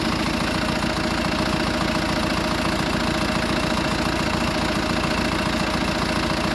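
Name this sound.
tractor engine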